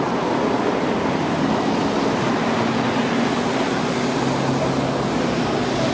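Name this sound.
urban ambience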